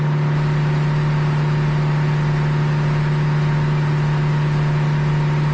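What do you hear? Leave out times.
Belt-driven circular sawmill running: a loud, steady machine hum that holds unchanged throughout.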